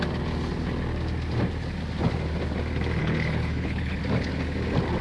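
Off-road vehicle's engine running low and steady at crawling speed, heard from inside the cabin, with a few sharp knocks as it goes over rough ground.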